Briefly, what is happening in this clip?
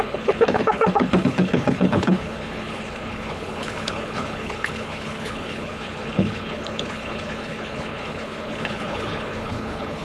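Spotted hyena giggling.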